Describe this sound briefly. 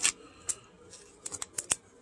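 A trading card in a rigid plastic top loader being handled and slid out: an irregular string of sharp plastic clicks and taps with light crinkling of plastic.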